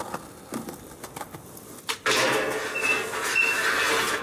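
Skateboard rolling, a sharp clack about two seconds in, then the deck sliding down a wet steel stair handrail: a loud sustained metal scrape with a steady hum and a faint high ring from the rail, ending in a knock near the end.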